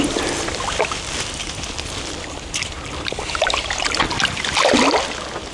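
Creek water splashing and trickling, with a brief louder splash a little before five seconds in and scattered light clicks.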